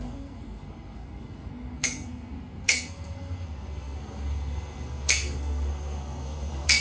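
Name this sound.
nail clippers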